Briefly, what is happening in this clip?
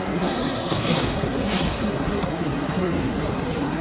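Hitachi Class 803 electric train humming steadily at the platform.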